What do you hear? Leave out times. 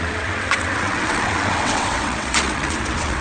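Maruyama BHT600DR two-stroke engine hedge trimmer idling steadily while it lies on the ground.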